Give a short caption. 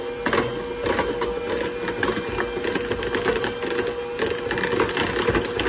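Electric hand mixer running steadily, its beaters whisking milk and liquid coffee creamer in a plastic tub: a steady motor hum with scattered light clicks.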